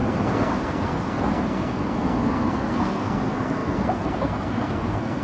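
City street ambience: a steady low rumble of road traffic, with faint voices of passers-by.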